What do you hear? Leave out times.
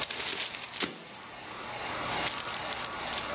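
Heat gun blowing hot air on its low setting over PVC shrink film wrapped around a book, with a steady hiss and the film crackling and snapping irregularly as it shrinks.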